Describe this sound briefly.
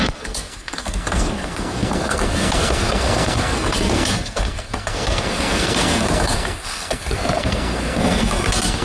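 Two skateboards rolling back and forth on a wooden mini ramp, wheels rumbling on the ramp surface, with repeated sharp clacks and knocks of boards and trucks against the ramp.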